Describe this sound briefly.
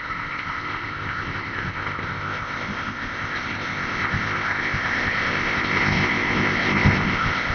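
Motorcycle ridden at highway speed: the engine runs under heavy wind rush on the microphone, its note drifting up and down with the throttle.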